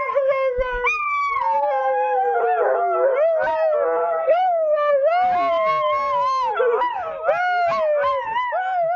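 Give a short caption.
A podenco and other dogs howling together: long, overlapping howls that waver and slide in pitch, with no break.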